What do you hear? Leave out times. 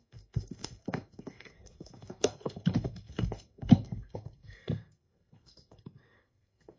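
A kitten pouncing and scrambling on a wooden floor while playing with a feathered toy: repeated thumps of landing paws and body.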